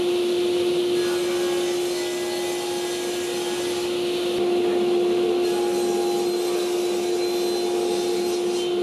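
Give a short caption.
Sliding table saw running with a steady whine as it cuts walnut boards, blade noise and cutting hiss together.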